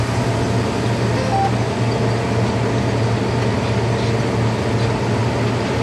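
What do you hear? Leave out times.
John Deere combine harvester running under load while harvesting downed corn: a steady, even low mechanical drone of the engine and threshing machinery.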